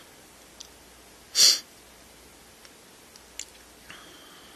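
A person sniffs once, short and sharp, about one and a half seconds in, with a few faint light clicks around it.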